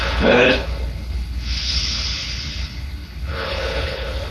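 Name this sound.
breathing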